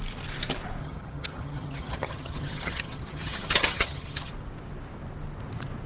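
A sheet of paper rustling and crinkling as it is unfolded and handled, in scattered small crackles with a louder burst of crackling about three seconds in.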